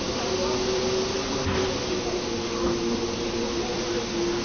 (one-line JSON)
{"title": "Osaka, Umeda Sky Building B2 level - wind from the elevator", "date": "2013-03-30 23:01:00", "description": "recorded in the basement level of Umeda Sky Building. wind coming from elevator shafts whining in a slit between two sliding doors. many people around waiting in lines for a table in restaurants. level B2 is a food court.", "latitude": "34.71", "longitude": "135.49", "altitude": "3", "timezone": "Asia/Tokyo"}